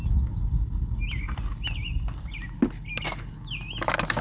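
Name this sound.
plastic bag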